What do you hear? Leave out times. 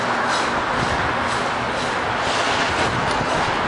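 Freight train of autorack cars rolling past, a steady rumble and rattle of steel wheels on the rails.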